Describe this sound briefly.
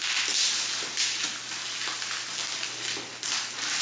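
Scissors snipping and clear plastic stretch wrap and bubble wrap crinkling as they are cut and pulled off a large box. Sharp snaps come first.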